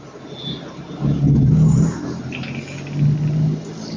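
Car engine heard from inside the cabin, pulling harder twice: a low hum swells about a second in, eases, and swells again near the end.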